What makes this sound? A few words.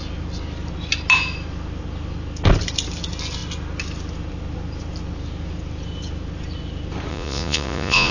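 clink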